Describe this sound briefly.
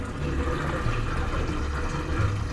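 Sink water draining down through the garbage disposal and its drain pipe, a steady rushing with a low rumble, heard from beneath the sink during a leak test of the reinstalled disposal.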